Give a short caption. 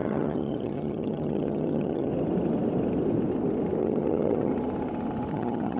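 Paramotor engine running steadily in flight with air rushing past, its carburettor freshly re-tuned.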